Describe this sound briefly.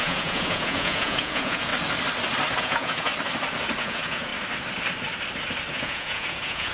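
Steam locomotive noise: a loud, steady hiss of steam with the sound of a train running.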